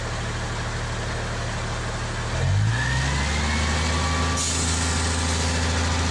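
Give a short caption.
Diesel engine of an Mk48 narrow-gauge diesel locomotive running steadily as the locomotive moves along the track.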